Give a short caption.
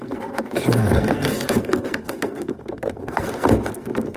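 Clear plastic blister packaging crinkling and rustling, with scattered clicks and scraping as a pointed tool works at a plastic foot strap holding a toy figure.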